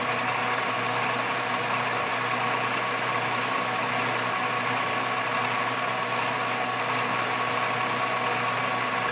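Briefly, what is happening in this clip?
Metal lathe running steadily under power, its motor and gear train giving a constant hum with a steady whine, while it takes a light finishing skim cut on a brass bar with a high-speed-steel tool.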